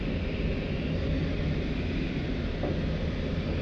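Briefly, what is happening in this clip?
Steady rumble of air rushing past an L-23 Blaník glider's cockpit in flight.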